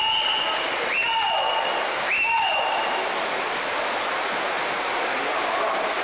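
Steady splashing and crowd din in an indoor swimming hall as a swimmer races. Three short high whistle-like tones sound about a second apart near the start.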